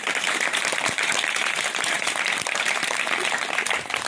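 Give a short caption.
A crowd of schoolchildren clapping in applause.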